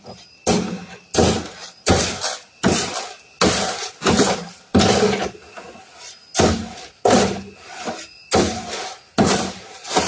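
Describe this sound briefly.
A hammer striking nails into wooden shed framing.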